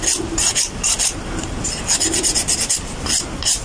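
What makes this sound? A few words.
nail file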